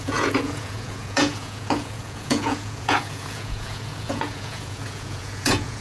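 Metal spatula stirring soya chaap in thick malai gravy in a frying pan: about seven sharp scrapes and knocks against the pan at uneven intervals, over a faint steady sizzle.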